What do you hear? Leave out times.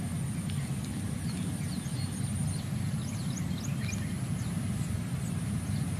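Open-air ambience over rice paddies: wind rumbling on the microphone, a steady high insect trill and scattered short bird chirps.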